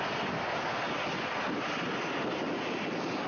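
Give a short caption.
A Boeing 737-800's CFM56-7B turbofan engines running at low taxi thrust: a steady, loud jet rush with a faint whine.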